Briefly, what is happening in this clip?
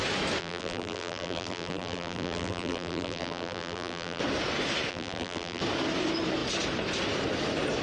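Freight train of autorack cars rolling past close by: a steady, loud rumble of wheels on rail with a rhythmic clickety-clack over the rail joints.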